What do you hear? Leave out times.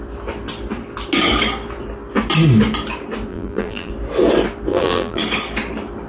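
A person eating kalguksu noodle soup: repeated slurps of broth and noodles, with chewing and a spoon and metal chopsticks clinking against the bowl.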